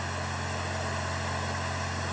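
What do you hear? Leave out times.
Steady roar of a handheld gas torch flame held on a bent metal intercooler neck to heat it for straightening, over a steady low hum.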